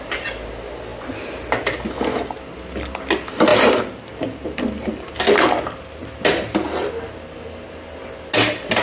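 A metal ladle clinking and scraping against the side of a metal cooking pot of broth as it is stirred, in irregular knocks, the two loudest and sharpest coming close together near the end.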